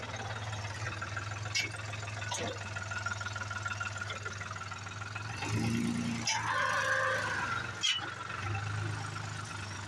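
Tractor diesel engine running steadily while pulling a trolley heaped with wet earth, with a few sharp knocks and rattles. A brief rising-and-falling tone sounds about six and a half seconds in.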